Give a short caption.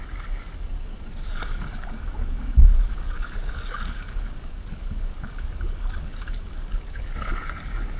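Kayak paddling.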